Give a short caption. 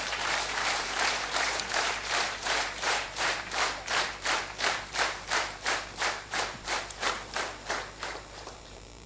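An audience applauding.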